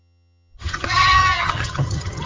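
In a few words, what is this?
goat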